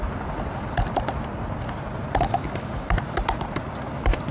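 Computer keyboard typing: a dozen or so sharp keystrokes in short clusters, with pauses between them.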